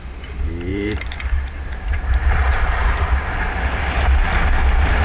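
Skis sliding over groomed snow with wind buffeting the microphone as a skier descends a giant slalom course, the hiss of the skis and wind growing louder from about two and a half seconds in as speed builds. A brief voice sounds about a second in.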